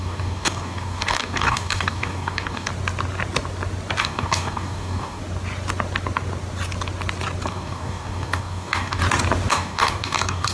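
Plastic seasoning sachets crinkling as they are handled, shaken and torn open, in scattered crackles that grow denser and louder near the end.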